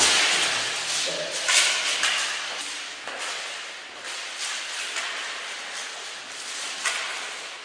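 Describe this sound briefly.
Armoured fencers clashing at close quarters: mail shirts jingling and rattling.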